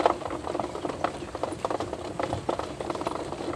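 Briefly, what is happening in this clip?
Continuous rattling clatter of small wheels rolling over a paved path, a dense run of fast irregular clicks over a steady low hum.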